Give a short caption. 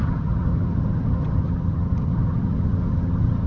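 Triumph Stag's 3.0-litre V8 running steadily at cruising speed, heard from inside the cabin along with road noise.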